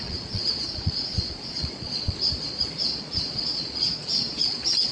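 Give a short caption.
Forest ambience: a steady, high-pitched trilling drone of insects, with a few short bird chirps.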